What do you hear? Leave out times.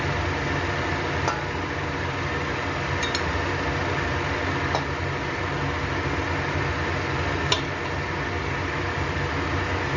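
Steady mechanical hum of a kitchen appliance's motor running, with a few light clicks of wooden chopsticks against the stainless pan and ceramic plate.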